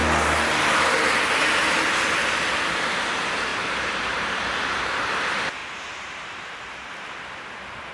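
Street traffic: a vehicle's low engine hum for about a second, then a broad rush of road noise that slowly fades. About five and a half seconds in it drops suddenly to a quieter steady traffic hum.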